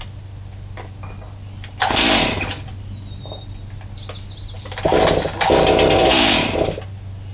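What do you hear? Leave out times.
Gas chainsaw idling.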